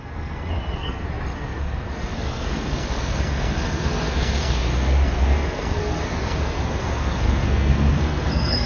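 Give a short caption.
Urban road traffic: passing vehicles' engines and tyres making a steady rumble.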